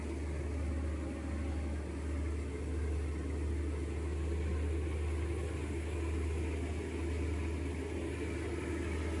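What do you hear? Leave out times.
Boat engine running steadily with the boat under way, a constant low hum mixed with the rush of water along the hull.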